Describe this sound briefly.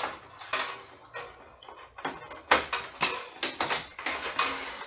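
Clicks, knocks and metallic clatter of hands working inside a steel desktop PC case as its power connectors are unplugged and the motherboard is lifted out.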